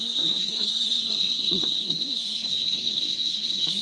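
Steady, high-pitched drone of insects calling, with a few faint knocks from handling as a fish is unhooked with pliers on the kayak deck.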